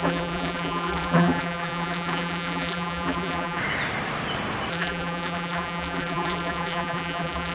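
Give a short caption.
Outdoor ambience.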